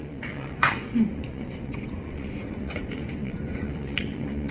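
Close-miked eating: a mouthful of rice being chewed, with small mouth clicks and one sharp click about a second in, over a steady low rumble of background noise.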